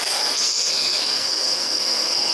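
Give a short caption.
Steady, high-pitched drone of insects.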